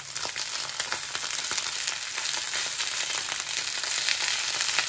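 Minced mushrooms and onion sizzling as they fry in vegetable oil in a pan over medium heat: a steady hiss full of fine crackles, growing slightly louder.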